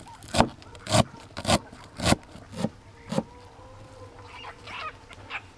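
Chef's knife chopping parsley on a wooden cutting board: about seven sharp chops roughly half a second apart, then a few lighter ones near the end.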